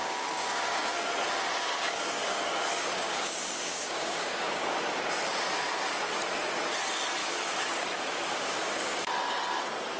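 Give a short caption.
Kingtex direct-drive flatbed interlock sewing machine running.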